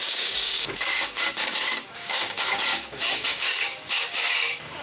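Pneumatic impact wrench hammering, in about five short bursts, as it runs down and tightens the bolts joining a new exhaust pipe section to the muffler flange.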